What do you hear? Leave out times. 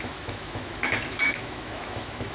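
Scattered light clinks and taps of a steel spoon against a glass bowl and a non-stick kadai as oil is spooned into the pan, over a faint steady low hum.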